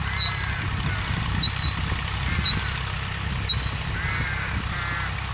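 Vintage tractor engine running steadily at low revs while pulling an old seed drill. Short honk-like squeals sound over it about five times at irregular intervals.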